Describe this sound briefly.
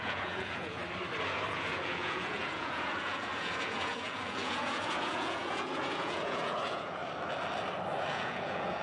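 Aermacchi MB-339 jet trainer's Rolls-Royce Viper turbojet running loud and steady as the aircraft flies an aerobatic display pass. Its rushing noise has a tone that sweeps up and down as the jet moves.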